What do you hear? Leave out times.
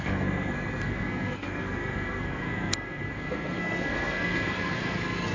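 A steady mechanical drone, like a motor or engine running, with a low hum and a faint high whine.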